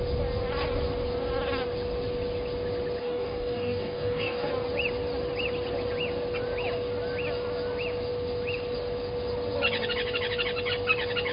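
A steady hum holds one pitch throughout. Over it a bird calls faintly: a run of about nine short, evenly spaced high notes, then a brief rapid chatter and one more short call near the end.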